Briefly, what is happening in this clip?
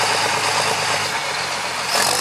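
John Deere 4755's six-cylinder turbo diesel running under load while pulling a five-furrow plough through the soil.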